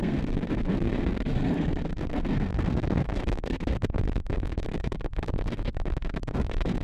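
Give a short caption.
Class 47 diesel locomotives' Sulzer twelve-cylinder engines working hard up front, heard from an open coach window with heavy wind rush on the microphone.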